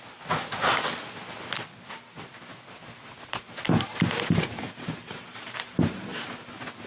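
Camera handling noise: a few sharp knocks and clicks with light rustling as the handheld camera is moved along the floor, the loudest knocks in the second half. A faint steady hum comes in about halfway through.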